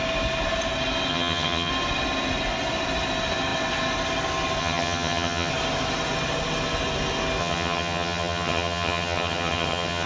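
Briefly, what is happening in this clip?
Tractor-driven Alpego rotary bed-forming machine laying drip tape, running with steady engine and machine noise and a constant whine of several high tones.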